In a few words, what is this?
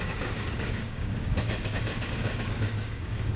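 freight train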